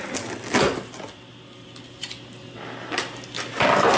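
Scissors slitting packing tape along the seam of a cardboard box: a sharp swish about three-quarters of a second in, a few faint clicks, then another sharp rustle of tape and cardboard just before the end.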